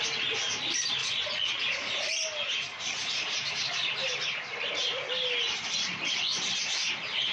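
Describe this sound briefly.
Fischer's lovebirds chattering and chirping without a break.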